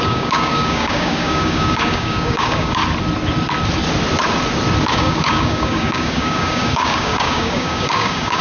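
Wooden beach paddles hitting a small rubber ball back and forth in fast rallies: sharp clacks at an uneven pace, about two a second, over a steady low background rumble.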